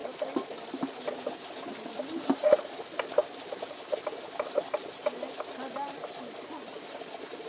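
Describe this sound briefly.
Cooking pots being scrubbed by hand in shallow river water: irregular scraping and rubbing strokes with scattered short knocks of the pots.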